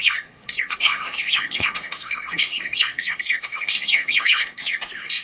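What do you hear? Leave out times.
Green-cheeked conure chirping and squawking: a long run of short, rapid calls with brief pauses between bursts.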